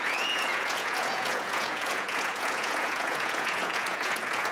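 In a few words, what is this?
applause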